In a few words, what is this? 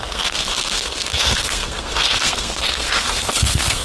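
rake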